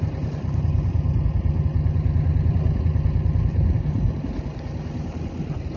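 A vehicle engine running steadily at low revs, a low rumble.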